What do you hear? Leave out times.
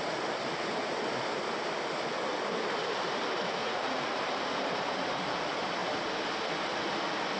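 A river running fast over rocky shallows: a steady rush of water.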